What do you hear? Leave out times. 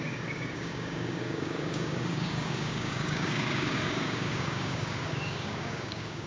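Outdoor ambience.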